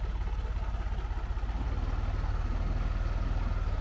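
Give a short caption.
Tractor engine running with a steady low beat.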